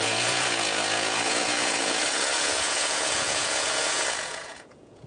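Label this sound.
power tool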